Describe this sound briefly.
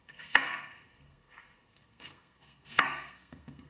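A knife slicing lengthwise through a cucumber on a wooden cutting board.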